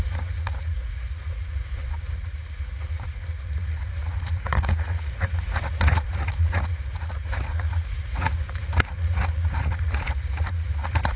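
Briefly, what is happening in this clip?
Wind buffeting the microphone of a camera mounted on a windsurf rig, making a steady heavy low rumble. Frequent short sharp slaps and splashes come through it as the board runs over chop at speed.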